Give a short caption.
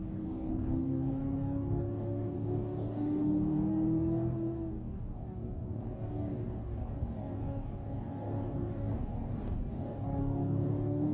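Corvette C7's 6.2-litre V8, heard from inside the cabin, pulling hard with pitch rising through the revs and shifting up through its eight-speed automatic.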